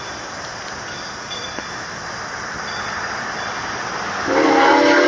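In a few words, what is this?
steam whistle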